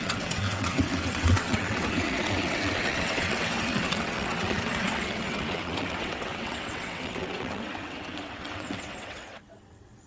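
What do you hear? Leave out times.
Model railway trains running on the layout: a steady rumble of wheels on track and motor hum.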